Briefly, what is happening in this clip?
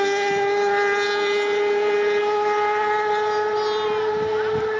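Racing hydroplane engine running at high revs: one loud, sustained engine note.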